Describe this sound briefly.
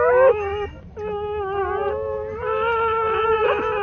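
A litter of newborn puppies whimpering and squealing: high cries that rise and fall, several overlapping, with only brief gaps.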